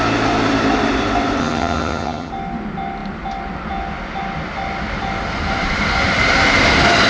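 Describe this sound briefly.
E231/E233-series electric commuter trains passing at speed, about 80–95 km/h, one after another: a continuous loud rush of wheels on rail with steady whining tones.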